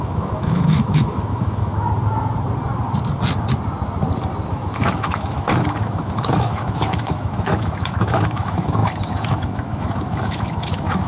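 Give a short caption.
Hands washing cut vegetable pieces in a steel bowl of water: irregular small splashes and drips, with short knocks against the metal bowl.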